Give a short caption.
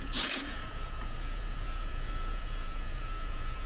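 Rooftop air-conditioning condenser unit running, its compressor and condenser fan making a steady hum with a faint high whine, the system running strong on a newly replaced contactor.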